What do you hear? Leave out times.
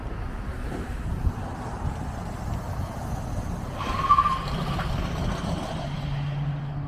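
Truck towing a fifth-wheel trailer rolls along.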